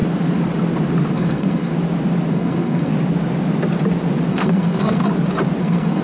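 Eastern gray squirrel's claws scratching on wooden fence boards as it climbs down head-first: short scratchy scrapes, a cluster about four and a half seconds in and another near the end.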